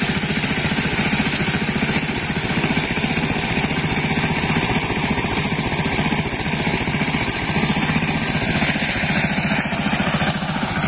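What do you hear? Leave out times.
Small engine of a rice threshing machine running steadily.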